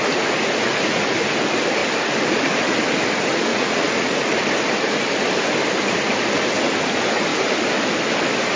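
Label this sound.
stream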